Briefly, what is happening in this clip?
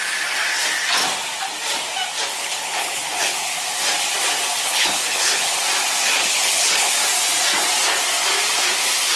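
Bulleid Battle of Britain class steam locomotive running slowly tender-first past, with a steady hiss of steam that grows louder as it draws near.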